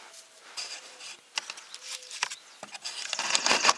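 Handling noise under the truck: scattered clicks and small knocks as a handheld work light is brought up and the camera is moved, turning into louder, denser rustling and scraping about two and a half seconds in.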